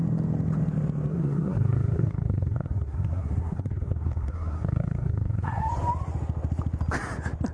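Honda Grom's 125cc single-cylinder engine running steadily. From partway through, its individual firing pulses come through as a rapid, even beat.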